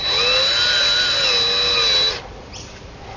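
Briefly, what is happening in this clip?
Cordless drill spinning the shaft of a home-built plastic screw-type honey pump on a dry run, with no honey in it; the motor whine wavers up and down in pitch.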